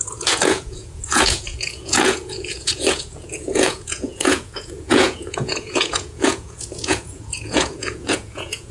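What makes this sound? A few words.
chewing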